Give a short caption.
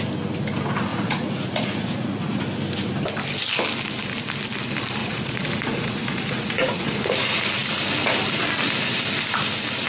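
A few light knocks.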